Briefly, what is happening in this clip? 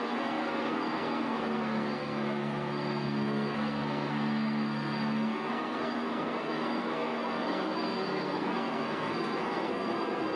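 Sanitaire SC679J commercial upright vacuum cleaner, fitted with a Vibra-Groomer II brush roll, running steadily as it is pushed over carpet: an even rush of air with a thin high motor whine.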